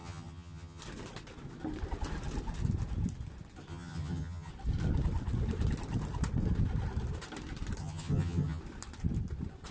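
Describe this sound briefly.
Racing pigeons cooing at the loft entrance, with short bursts of wing flapping as birds take off and land.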